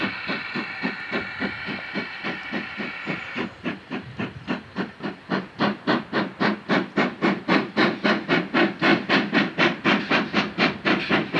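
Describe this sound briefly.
GWR Manor class 4-6-0 steam locomotive hauling a passenger train.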